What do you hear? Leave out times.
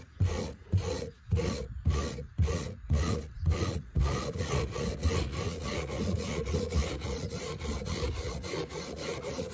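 Steel wire brush scrubbing rust off a grass-shear blade on a wooden board.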